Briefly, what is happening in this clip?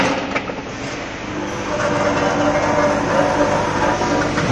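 Automatic multihead weighing machine running with garlic cloves.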